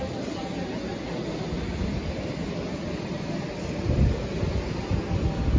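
Large-store ambience: a steady hum and murmur of ventilation and distant shoppers. Over the last two seconds, low rumbling buffets hit the microphone.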